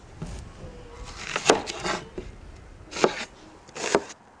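Chef's knife slicing through an onion onto a wooden cutting board, one slow cut at a time, each ending in a sharp knock on the board: about four cuts, roughly a second apart.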